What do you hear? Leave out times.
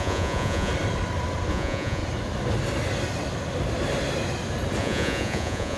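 Diesel freight locomotive's multi-chime air horn sounding several long blasts, growing louder as the train approaches.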